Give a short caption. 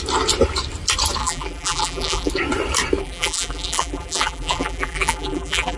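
Close-miked eating sounds of people chewing grilled chicken with their hands.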